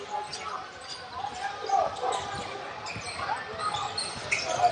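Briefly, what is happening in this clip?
Basketballs bouncing on hardwood courts amid scattered voices, echoing in a large multi-court gym.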